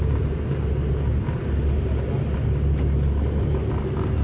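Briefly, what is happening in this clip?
Passenger boat under way in rough sea: a steady, loud low rumble of the engine mixed with wind and water rushing past the hull.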